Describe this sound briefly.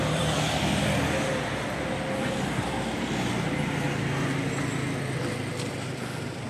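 City road traffic.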